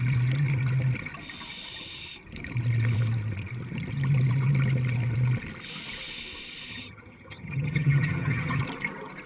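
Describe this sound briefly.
Scuba diver breathing through a regulator underwater: a short hiss on each inhale.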